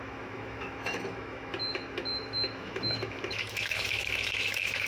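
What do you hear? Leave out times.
Mustard seeds and urad dal spluttering in hot oil in a steel pot.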